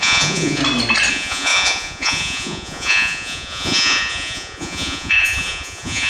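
Iron weight plates and dumbbells clinking against each other as they are handled, with sharp metallic strikes about one or two a second, each ringing briefly.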